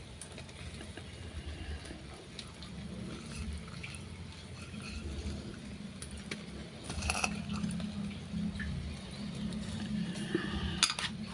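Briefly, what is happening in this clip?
Whole marinated sea fish grilling in a wire grill basket over a charcoal fire.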